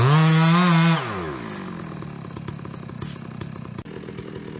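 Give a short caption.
Stihl MS 660 single-cylinder two-stroke chainsaw cutting at the base of a tree, its engine pitch dipping under load and rising again.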